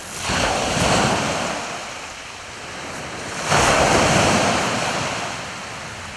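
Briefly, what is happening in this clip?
Sea waves breaking and washing up a shingle beach.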